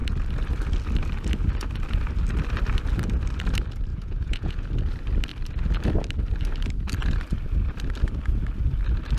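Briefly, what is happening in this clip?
Mountain bike riding fast down a dirt forest singletrack, heard from a camera mounted on the bike: a steady rush of wind on the microphone over tyre noise on dirt and stones, with constant rattling and clattering of the bike over bumps.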